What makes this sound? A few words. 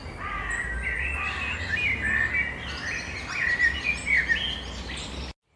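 birds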